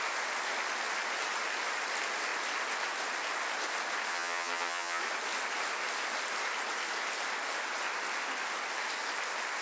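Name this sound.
applause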